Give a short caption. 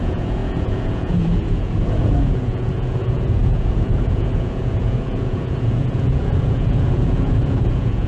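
Inside the cabin of a Mazda 3 with the 1.6 MZR four-cylinder engine, engine and road noise make a steady low rumble as the car is driven at speed.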